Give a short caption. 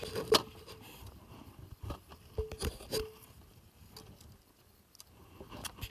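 Irregular handling noise: scraping, rubbing and knocking strokes spread through, louder in clusters, some with a brief squeaky note.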